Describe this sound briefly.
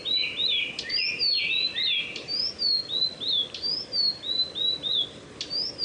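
Male blue-and-white flycatcher singing.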